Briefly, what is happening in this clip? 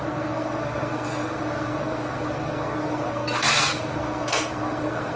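Pots and utensils handled at a kitchen stove while checking pasta.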